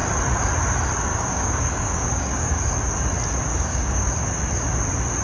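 Steady high-pitched insect chorus, like crickets, over a low, even background rumble.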